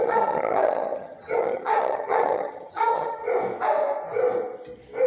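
Shelter dogs barking repeatedly, about five loud bouts of barks, each lasting under a second.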